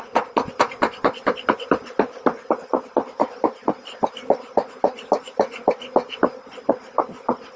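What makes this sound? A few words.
bee smoker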